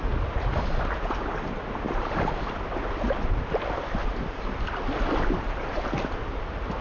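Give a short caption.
River current running and lapping close to the microphone, with scattered small splashes.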